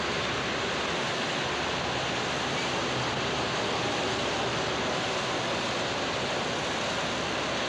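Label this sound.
passenger train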